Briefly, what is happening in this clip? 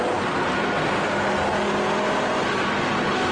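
Tuned Volvo 850 T5R's turbocharged inline five-cylinder engine heard from inside the cabin, pulling hard at speed over road and tyre noise.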